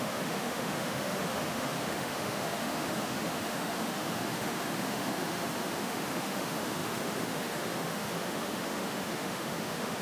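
Muddy floodwater rushing steadily and pouring over a low ledge: an even, unbroken rush of water.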